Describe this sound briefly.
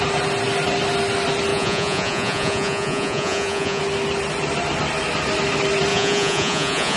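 Steady hum of woodworking factory machinery running: one constant tone over a broad whirring noise, with faint wavering tones above it.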